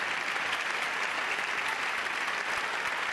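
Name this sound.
audience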